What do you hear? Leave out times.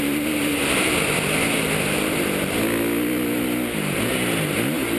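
Kawasaki KX450F motocross bike's single-cylinder four-stroke engine under hard riding, its revs climbing and dropping again and again through throttle and gear changes, heard from the rider's helmet.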